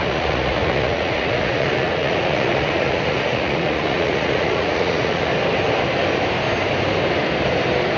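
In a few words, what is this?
jet engine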